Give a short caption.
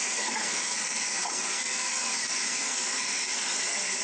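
Sawmill band saw running and cutting lengthwise through a log, a steady, unbroken whine and hiss at an even level.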